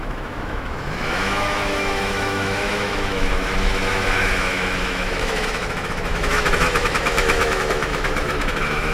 recorded with the sennheiser ME-66 and computer
Binckhorstlaan, Laak, The Netherlands, 13 March 2012